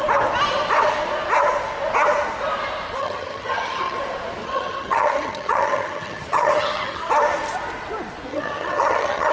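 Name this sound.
dog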